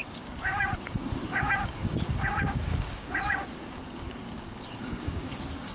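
Common quail calling five times in a steady series, about one call a second, then falling silent about three and a half seconds in. Faint high chirps of other birds are heard, with a few low thuds.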